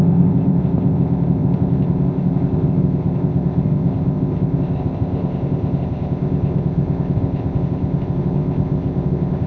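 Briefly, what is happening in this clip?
Steady cabin noise of a jet airliner in cruise: an even, loud rush of engine and airflow noise heard inside the cabin, deep-toned with a faint steady hum above it and no change throughout.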